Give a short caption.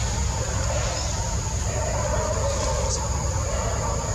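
Outdoor ambience: a steady high-pitched insect drone, with a constant low rumble and a few faint bird chirps.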